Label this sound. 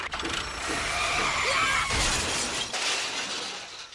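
engine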